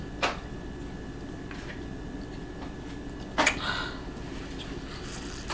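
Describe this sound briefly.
Someone drinking water from a large plastic mug: soft sips and swallows with a few sharp clicks of the plastic.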